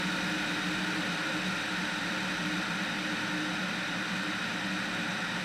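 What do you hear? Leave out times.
Steady drone of a single-engine propeller plane's piston engine and propeller in cruising flight, heard loud and unchanging through an externally mounted camera with rushing air over it.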